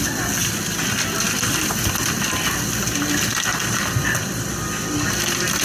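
Clear plastic bag of buns crinkling and rustling as it is handled, with scattered small crackles and clicks.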